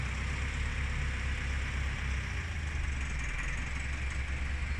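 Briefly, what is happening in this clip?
Tractor engine running steadily with a low drone that swells and eases a little with the load, as the tractor works maize silage with a front-mounted pusher blade.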